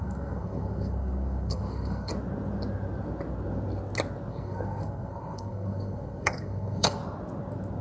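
Mouth sounds of someone chewing soft, water-soaked brown clay, with no crunch. A few sharp clicks come from a metal spoon against the glass dessert glass: one about halfway through and two close together a little later.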